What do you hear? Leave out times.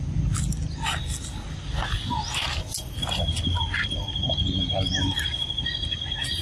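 Scattered close clicks and crackles over a low rumble.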